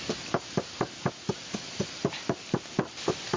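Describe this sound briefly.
Pestle pounding red chilies and garlic in a stone mortar.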